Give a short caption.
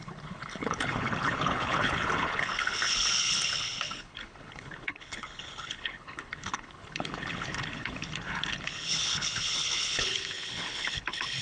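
Scuba diver breathing underwater through a sidemount open-circuit regulator.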